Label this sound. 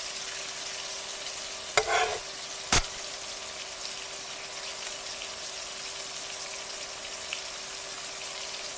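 frying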